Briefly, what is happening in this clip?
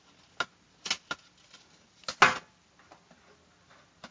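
Irregular sharp metallic clicks and clinks as crimped ring terminals and screw-on terminal hardware are fitted onto the element terminal posts of a Skutt kiln's stainless steel jacket.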